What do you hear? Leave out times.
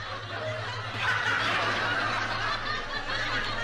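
Laughter.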